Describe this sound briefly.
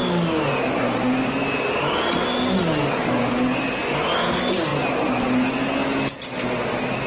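Miele vacuum cleaner running.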